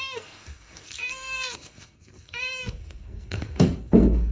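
Scottish Straight cat meowing with a toy held in its mouth: four short meows about a second apart. Near the end come a couple of sharp knocks and a louder low thump.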